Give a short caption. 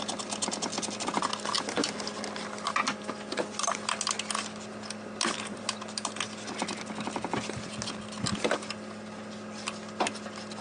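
Socket ratchet clicking in short runs while the bolts holding a manifold tuning valve are loosened, mixed with small taps of tools on metal and plastic.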